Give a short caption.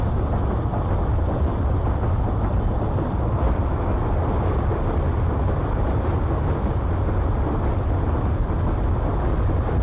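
Long Babaranjang coal train of open wagons rolling past at close range: a loud, steady rumble of wheels on rail.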